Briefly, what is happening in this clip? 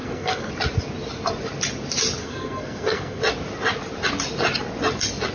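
Close-up eating sounds of mutton biryani eaten by hand: wet mouth clicks and smacks from chewing, with soft rustles of fingers mixing rice on a banana leaf.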